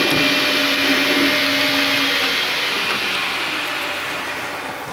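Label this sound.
metal lathe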